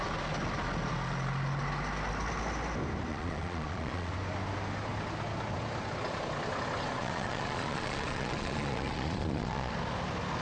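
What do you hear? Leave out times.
Vintage trucks' diesel engines running loudly as they pull away one after another.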